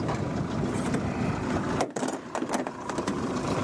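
Mercury outboard motor idling on a small aluminium boat, a steady low rumble with wind on the microphone. A few sharp clicks and knocks near the middle from the longline gear being handled.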